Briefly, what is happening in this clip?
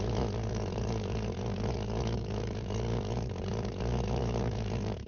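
Valveless glass jam-jar pulse jet being lit at its lid hole.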